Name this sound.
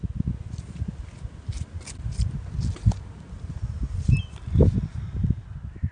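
wind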